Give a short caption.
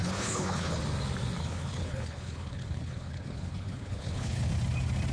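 Off-road vehicle engines labouring through deep mud.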